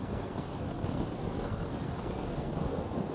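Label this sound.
wind noise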